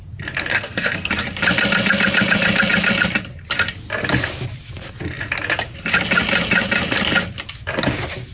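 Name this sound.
sewing machine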